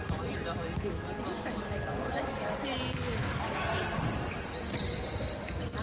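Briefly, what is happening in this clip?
Volleyball being played on an indoor court: a run of sharp hits and bounces of the ball, short high squeaks of sneakers on the floor, and players calling out.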